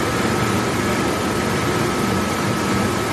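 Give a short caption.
Very large commercial dishwashing machine running: a steady, even rush of machine noise with a thin, high steady tone on top, unchanging throughout.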